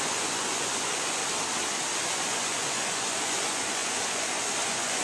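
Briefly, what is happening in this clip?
Water cascading over rocks at a waterfall, a steady, unbroken rush.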